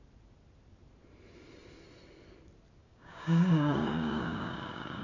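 A woman takes a slow, faint breath in, then lets out a long audible sigh about three seconds in, voiced at the start and fading away.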